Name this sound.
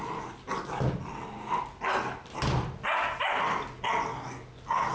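dog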